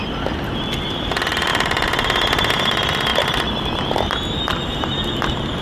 Laysan albatross dancing ... Sand Island ... Midway Atoll ... calls and bill clapperings ... open Sony ECM 959 one point stereo mic to Sony Minidisk warm ... sunny blustery morning ...
27 December 1997, 10:15